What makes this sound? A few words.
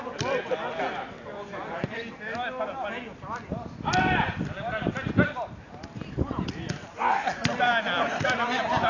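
football kick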